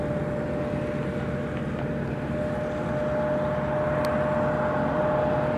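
UH-60M Black Hawk's auxiliary power unit running with a steady high whine over a constant turbine rush, before engine start with the rotors still stopped.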